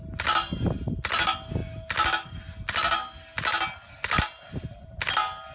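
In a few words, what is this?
gunfire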